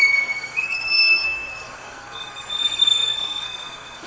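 Solo violin playing three quiet, very high held notes, each higher than the last, with the orchestra silent.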